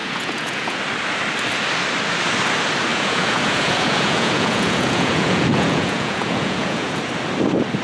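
Ocean surf washing onto the beach: a steady hiss that swells to a peak about halfway through and eases off. A few gusts of wind buffet the microphone near the end.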